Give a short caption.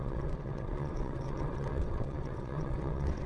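Steady wind and road noise buffeting a bicycle-mounted camera's microphone while riding along a road, with traffic passing.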